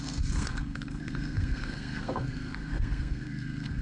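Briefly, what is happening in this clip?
Water and wind around a small aluminium boat drifting on open water.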